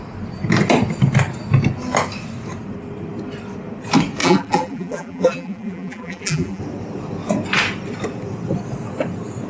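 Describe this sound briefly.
Irregular clinks and knocks of cups, dishes and metal tools being handled at an espresso bar, coming in quick clusters with short gaps between.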